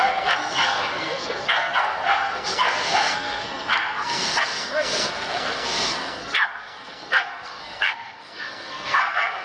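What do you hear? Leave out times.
Dogs barking in many short, sharp barks scattered throughout, over the chatter of a crowd.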